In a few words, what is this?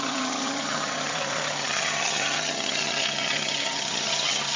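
truck engine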